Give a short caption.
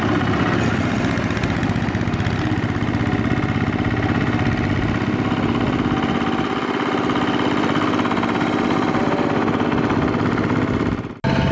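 Single-cylinder diesel engine of a two-wheel walking tractor running steadily under load as it pulls a trailer through mud and water.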